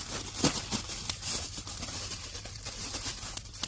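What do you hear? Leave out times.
Wrapping material crinkling and tearing in irregular rustles as a marinated chicken is wrapped up by hand.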